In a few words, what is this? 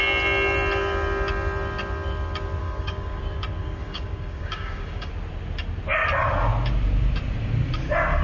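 clock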